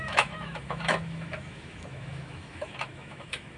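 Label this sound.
metal parts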